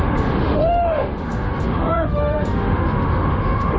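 Steady wind rushing over the microphone during a parachute canopy descent, a loud low rumble that doesn't let up, with a man's voice calling out briefly a couple of times over it.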